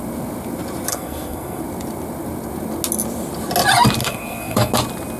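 Small sharp clicks and knocks of hard plastic and metal parts of an RC truck kit chassis being handled on a workbench, sparse at first and then a cluster in the second half, the loudest two close together about four and a half seconds in.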